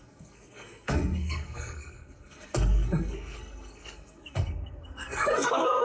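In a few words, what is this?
thump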